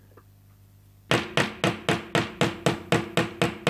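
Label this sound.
hammer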